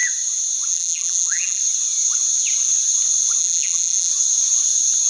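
Steady, high-pitched insect chorus of a wetland night ambience, with short sweeping chirps scattered through it.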